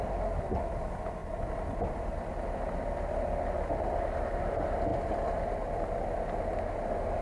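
Mitsubishi Pajero's engine running steadily under load as the SUV crawls through deep mud. Two sharp knocks come about a second and two seconds in.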